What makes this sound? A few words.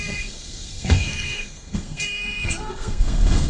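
bus beeper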